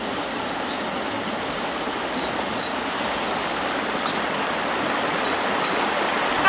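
Steady rushing noise of running water, like a stream, growing slightly louder toward the end, with faint short high chirps now and then.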